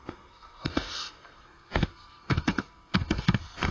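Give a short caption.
Computer keyboard typing.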